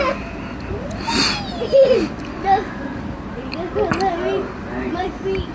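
A child's voice calling and squealing, without clear words, in short scattered outbursts; the loudest is a short high cry a little after one and a half seconds in. A brief rushing noise comes about a second in.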